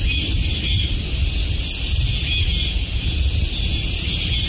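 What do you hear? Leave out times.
A chorus of summer insects: steady high-pitched shrilling that pulses in waves, over a low rumble.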